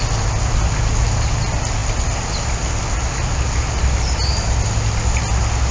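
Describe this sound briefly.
Steady outdoor background ambience: a low hum under a faint even hiss.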